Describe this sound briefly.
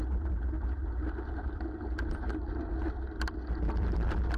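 Riding noise of an older touring bicycle recorded from its handlebars: a steady low rumble of wind and tyres on tarmac.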